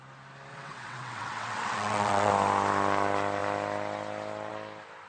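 Ford Focus RS Mk3's turbocharged 2.3-litre four-cylinder with a loud modified custom exhaust driving past: the engine note grows to its loudest about two and a half seconds in at a steady pitch, then falls away sharply about four and a half seconds in.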